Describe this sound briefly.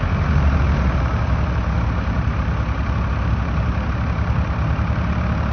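NH Ghazi tractor's diesel engine running steadily under load, driving a wheat thresher, with the thresher's drum running alongside. The engine note shifts a few times as sheaves go in; the engine is labouring on damp wheat and puffing black smoke.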